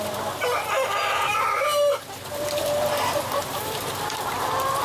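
A flock of broiler breeder chickens clucking and calling, with one loud drawn-out call lasting over a second that stops abruptly about two seconds in.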